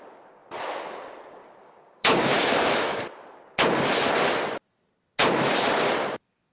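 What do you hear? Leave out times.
A string of 6.5 Creedmoor rifle shots from a muzzle-braked Axelson Tactical Hurricane rifle firing Nosler 140 grain match ammunition.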